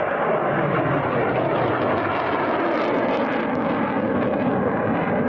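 Solid-fuel rocket motor of a Buk surface-to-air missile burning just after launch: a loud, steady rushing noise that cuts off suddenly near the end.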